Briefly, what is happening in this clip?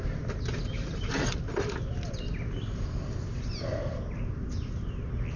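A few light clicks and knocks as the run capacitor is taken out of an AC condenser and handled, over a low steady background hum.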